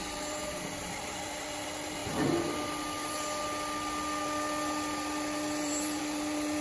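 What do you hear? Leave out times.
CNC wood lathe's electric router spindle milling spiral grooves into a turned wooden spindle: a steady high whine over the rushing noise of the bit cutting wood, with a few brief knocks.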